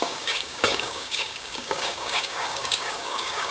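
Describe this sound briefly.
Wooden spatula stirring thick glutinous rice, mung beans and coconut milk in a non-stick pan, with irregular scrapes and knocks against the pan as the sugar is mixed in.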